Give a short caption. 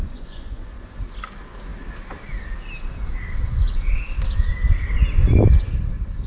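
Wind rumbling on a helmet-mounted action camera's microphone while cycling.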